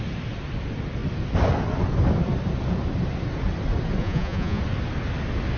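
Thunderstorm: a steady low rumble of thunder over rain, with a louder crash about one and a half seconds in.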